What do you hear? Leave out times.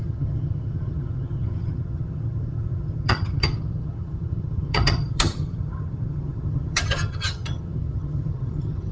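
Steel dado blade and chippers clinking against each other and the table saw's arbor as they are fitted on by hand: about a dozen sharp metallic clinks, some in quick pairs, over a steady low hum.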